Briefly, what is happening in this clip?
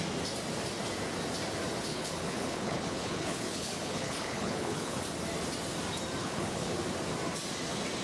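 Steady noise of automatic bag-packing and palletizing machinery running, with a few brief hisses.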